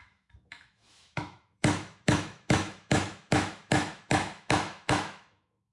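Claw hammer striking the head of a steel carriage bolt seated in a Tune-o-Matic bridge stud well, driving the metal well into a guitar body: a few light taps, then about nine hard blows in a steady rhythm of roughly two and a half a second, each ringing briefly.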